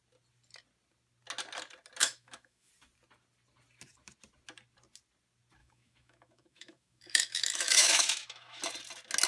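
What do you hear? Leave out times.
Hard plastic toy parts clicking and knocking as a Playmobil recycling truck and its blue wheelie bin are handled.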